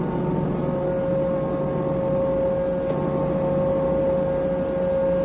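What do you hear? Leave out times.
Steady, loud running of a container ship's deck machinery: a constant droning rumble with a steady mid-pitched hum that does not change.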